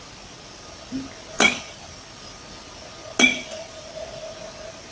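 A rubber mallet strikes the mouth of a small water-filled glass bottle twice, about two seconds apart. Each blow is a sharp clink with a short glassy ring, the hammer blow meant to send a pressure pulse through the water and knock out the bottle's bottom.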